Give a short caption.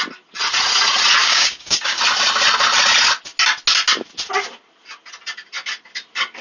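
Hand tool scraping and rubbing a plastered wall in irregular strokes, in bursts.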